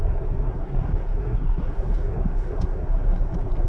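Steady road and tyre rumble heard inside the cabin of a Tesla Model S driving at about 70 km/h, with no engine note.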